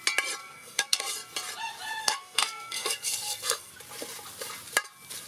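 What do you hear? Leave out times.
Pieces of shallot, garlic, lemongrass and lime leaf dropped into an empty aluminium pot, many knocks and clinks ringing off the metal.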